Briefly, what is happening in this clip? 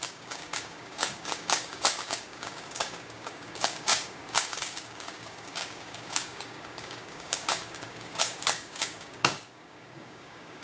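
Plastic 3x3 Rubik's cube being turned fast by hand.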